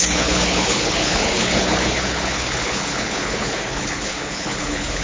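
Steady motor-vehicle and traffic noise: a continuous low engine hum over road noise.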